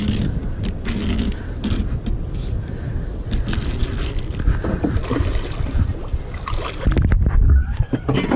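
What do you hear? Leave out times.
Close handling noise from a fishing rod and baitcasting reel in a kayak: irregular rubbing and small knocks.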